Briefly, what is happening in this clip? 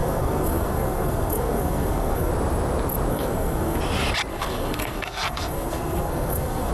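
Night insects chirping faintly in short high ticks over a steady rushing noise.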